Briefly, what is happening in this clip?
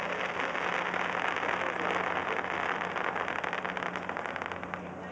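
Fireworks crackling: a dense, rain-like patter of many rapid small pops from gold crackle and glitter effects.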